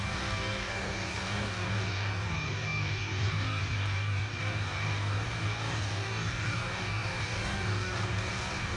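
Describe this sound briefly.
A sprint car's 410 V8 heard from the in-car camera, running at a fairly steady speed with small rises and dips in pitch. A steady high whine sits above it.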